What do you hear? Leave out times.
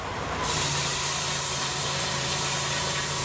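High-pressure water jet from a pressure washer's twin-headed turbo lance blasting moss and grime off concrete block paving, a steady hiss over the low hum of the machine.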